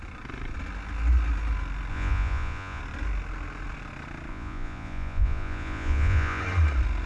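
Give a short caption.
Off-road vehicle engine running as it is driven over a rough, rocky trail, with a heavy low rumble from the ride.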